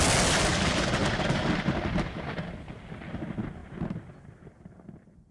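Thunderclap: a sharp crack just after the start, then a rumble that fades away over about five seconds.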